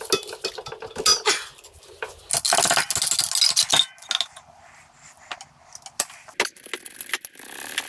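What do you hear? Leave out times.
Hand tools clinking and clicking on metal as vise grips and copper wire compress and unhook a snowmobile's exhaust springs. A string of sharp metallic clicks.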